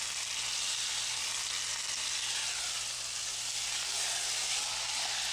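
Boneless chuck roast searing in hot oil in a skillet, sizzling loudly and steadily as it is turned over with tongs to show its browned side.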